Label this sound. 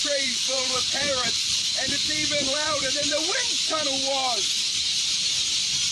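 woman's voice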